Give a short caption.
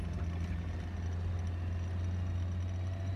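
1990 Land Rover Defender engine heard from inside the cab.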